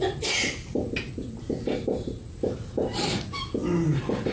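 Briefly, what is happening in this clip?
Dry-erase marker writing on a whiteboard.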